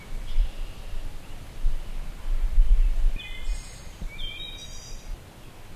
Philadelphia suburb bird songs
Recorded outside of Philadelphia, PA, USA, in May 2020.
birdsong, bird, spring, nature, birds, ambient, field-recording, forest